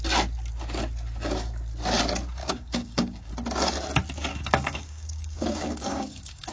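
Shovel scraping and scooping gravel mix in a metal wheelbarrow: irregular scrapes and knocks, over a steady low hum.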